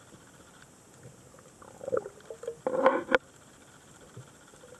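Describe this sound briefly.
Underwater ambience heard through a camera housing, a faint steady hiss.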